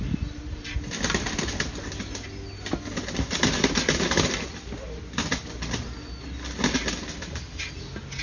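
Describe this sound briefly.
A filler spreader scraping soft filler across a hard panel in a few separate strokes.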